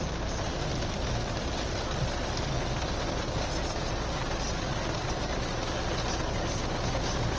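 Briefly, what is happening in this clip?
Heavy rain falling on a car's roof and windscreen, heard from inside the cabin, over the low sound of the car driving through standing floodwater.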